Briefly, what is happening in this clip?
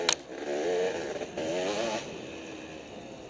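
Dirt bike engine on a trail ride.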